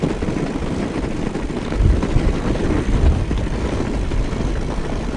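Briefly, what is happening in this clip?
Continuous rolling rumble of a mountain bike's tyres running downhill over packed snow, with small surges as the bike goes over bumps in the track.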